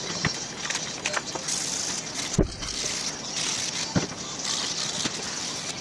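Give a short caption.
Hand sanding of a small metal bracket plate with sandpaper: a scratchy hiss that comes and goes with each stroke, with a few light knocks of the part against the wooden bench.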